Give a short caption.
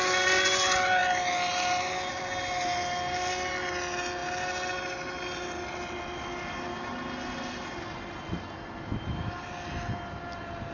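Scratch-built model airplane's motor and propeller run at full throttle for a hand launch.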